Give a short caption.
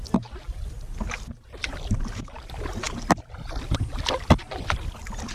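Kayak paddle strokes in calm water.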